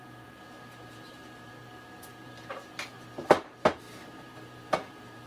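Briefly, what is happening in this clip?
Sheet-metal case of an Astron SS-30M power supply being handled and fitted back together.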